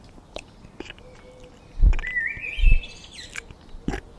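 Giraffe chewing, with two dull low thuds a little under a second apart about halfway through, while small birds chirp with rising, stepping calls.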